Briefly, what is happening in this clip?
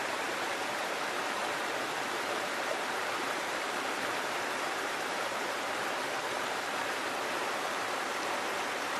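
A small waterfall: a thin curtain of water falling onto rocks and into a pool, splashing in a steady, unbroken rush.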